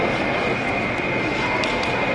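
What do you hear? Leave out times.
Ambience of a large gymnastics hall: indistinct background chatter over a steady hum, with a faint steady high tone and a couple of faint clicks.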